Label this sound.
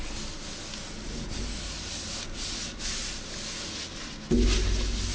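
wiping up spill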